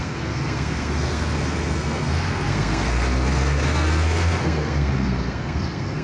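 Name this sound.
traffic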